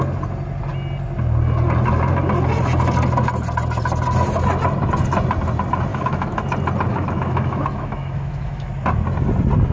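Mini bulldozer's diesel engine running steadily, with rapid metallic clattering and a faint whine over most of the middle of the stretch.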